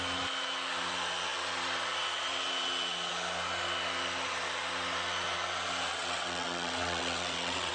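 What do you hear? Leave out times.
Electric orbital polisher with a small foam pad running at speed setting 5, buffing a plastic headlight lens with all-in-one polish. It gives a steady motor hum and whine, whose low drone dips briefly a few times as the pad is pressed and moved across the lens.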